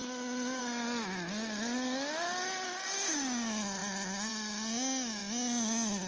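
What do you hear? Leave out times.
Small nitro engine of a Redcat Tornado S30 RC buggy revving up and down as it is driven through snow, its pitch rising and falling over and over.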